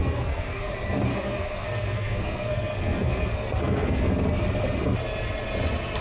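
Electric hand mixer running with its beaters in a plastic bowl, beating a thick requesón (cottage cheese) and sugar batter. It starts suddenly and is switched off near the end.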